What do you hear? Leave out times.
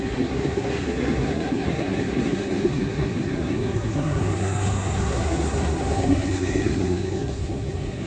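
A long freight train's cars rolling past at close range, wheels rumbling and clattering over the rail joints.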